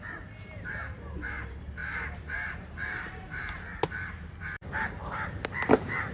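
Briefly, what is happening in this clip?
Birds calling over and over in short, repeated calls, with scattered clicks and knocks of a wooden spoon stirring a metal cooking pot.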